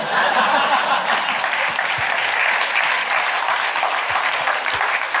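Audience applauding and laughing after a joke's punchline: dense, steady clapping.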